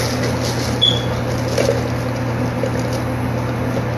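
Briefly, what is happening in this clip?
Paper napkin rustling and crumpling in a few short bursts.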